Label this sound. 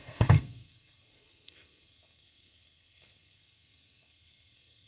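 distributor cap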